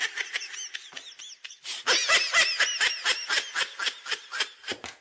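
A high-pitched voice laughing in a long, rapid run of short cackles, about four or five a second, trailing off near the end.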